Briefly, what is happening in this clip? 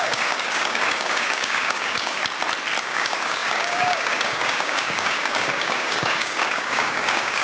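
Audience applauding steadily, with a few short cheers from voices in the crowd rising above the clapping.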